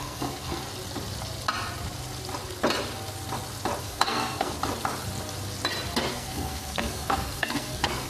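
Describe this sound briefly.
Garlic and sliced onion sizzling in hot oil in a non-stick frying pan, stirred with a metal spatula that scrapes and clicks against the pan at irregular moments.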